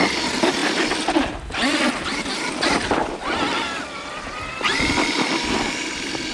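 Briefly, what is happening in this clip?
Traxxas X-Maxx 8S radio-controlled monster truck's brushless electric motor and drivetrain whining, the pitch rising and falling with the throttle as it drives through snow.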